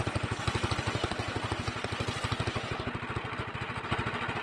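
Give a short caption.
Engine-driven homemade circular sawmill running steadily, its engine firing evenly, with the blade biting into wood in three stretches of harsher, hissing cutting noise.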